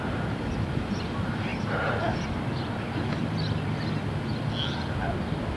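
Steady low outdoor background rumble on a camcorder microphone, with scattered faint bird chirps and a brief scuffling sound about one and a half seconds in.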